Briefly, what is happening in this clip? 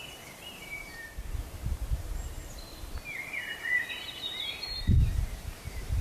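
Forest ambience: small songbirds singing short chirping phrases, with low irregular rumbles on the microphone.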